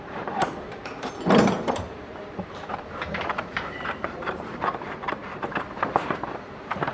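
Metal hand shears cutting through a stiff sheet of motor insulation paper on a wooden bench: irregular snips, crackles and rustles of the sheet, with one louder crunch about one and a half seconds in.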